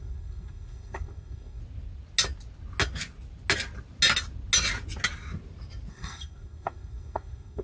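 Metal cutlery clinking and scraping against a plate while eating: a quick run of sharp clinks starting about two seconds in and lasting about three seconds, then a few fainter taps.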